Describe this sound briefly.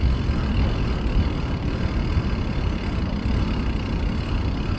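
Steady wind rush and tyre noise from a bicycle being ridden at speed, picked up by an action camera's microphone.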